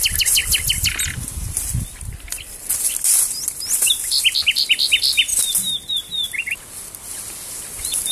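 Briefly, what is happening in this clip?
Several songbirds chirping and giving fast trills.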